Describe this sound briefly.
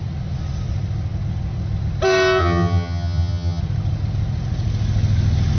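Indian Railways WDG4G diesel-electric locomotive, with a GE Evolution-series 12-cylinder engine, hauling a loaded BCN covered-wagon freight train past. The steady engine rumble grows louder as the locomotive draws level.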